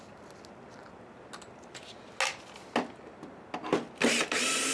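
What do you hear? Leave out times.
DeWalt 12-volt cordless drill driving screws out of a plastic projector case. It runs in short bursts.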